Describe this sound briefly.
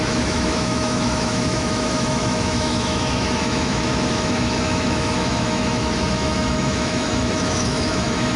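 Drill press running steadily at an even level, with a few constant tones in its hum.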